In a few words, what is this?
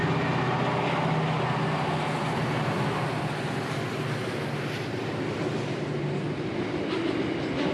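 freight train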